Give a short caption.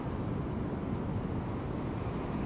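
Ocean surf breaking and washing across a rocky reef shelf: a steady loud rush that swells with each incoming wave and eases between them.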